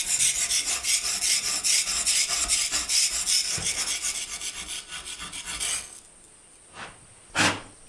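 Rapid, even filing strokes of a hand tool scraping a workpiece, stopping about five and a half seconds in. A few sharp knocks follow near the end.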